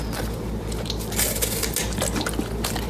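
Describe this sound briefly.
A golden retriever crunching and chewing a green apple held out by hand, with irregular sharp crunches as it bites off pieces. A steady low hum runs underneath.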